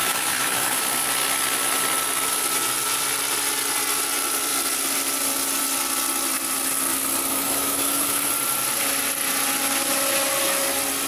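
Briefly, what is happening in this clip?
Small electric RC helicopter in a Hughes 500 scale fuselage flying close: the whine of its direct-drive motor and fixed-pitch rotor.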